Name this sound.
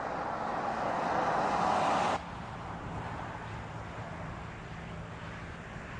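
engine noise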